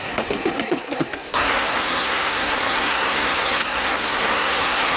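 A few sharp wet slaps and splashes, then, about one and a half seconds in, a steady rush of water pouring and churning in a flounder farm's rearing tank.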